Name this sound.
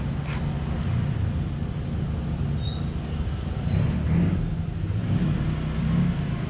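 engine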